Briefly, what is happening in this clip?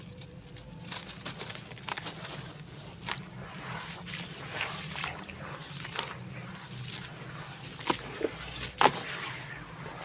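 Hands sloshing and squeezing crumbled red dirt in a plastic basin of muddy water, with irregular wet splashes and squishes as the dirt is worked into a paste.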